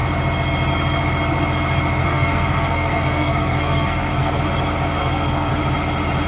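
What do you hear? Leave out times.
US Jetting 4018 sewer jetting unit running steadily at a constant engine speed.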